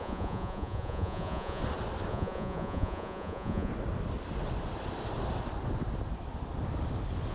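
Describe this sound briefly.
Sea waves washing on the shore with strong wind buffeting the microphone.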